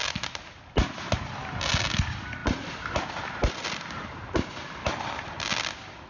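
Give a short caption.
Aerial firework shells bursting overhead: about eight sharp bangs at uneven intervals, with short stretches of hissing crackle between them from glittering star effects.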